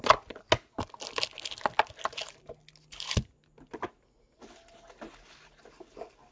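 Cardboard trading-card hobby box being torn open and a foil-wrapped card pack pulled out: a run of sharp cracks, tearing and crinkling for about four seconds, then faint rustling.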